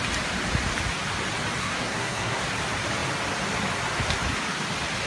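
A steady, even hiss of water, like rain or running water in the forest, with a few faint clicks.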